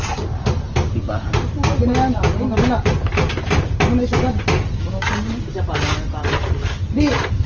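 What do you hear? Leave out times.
Irregular sharp taps and knocks of a steel trowel on concrete hollow blocks and mortar as a block wall is laid, with voices talking in the background.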